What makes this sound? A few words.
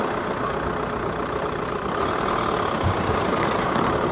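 engine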